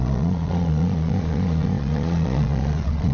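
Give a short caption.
Quad bike engine running under throttle as it rides, its pitch rising and falling as the throttle opens and eases off.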